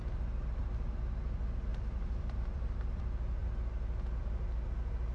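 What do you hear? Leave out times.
Volvo VNL860 semi truck's diesel engine idling with a steady low rumble and hum, heard inside the cab, with a few faint clicks.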